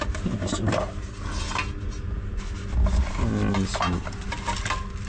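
A small metal tin being handled and opened: scattered clicks and clinks of the tin and its lid, the sharpest about half a second in, with the rustle of a cloth wrapping being lifted out.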